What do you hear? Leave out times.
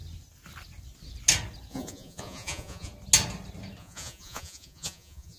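Livestock moving about a farmyard pen: scattered knocks and clicks.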